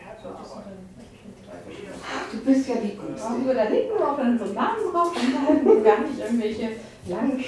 Wewelsfleth, Deutschland - ebbe & flut
gaststätte ebbe & flut, deichreihe 28, 25599 wewelsfleth